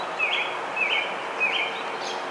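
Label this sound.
songbird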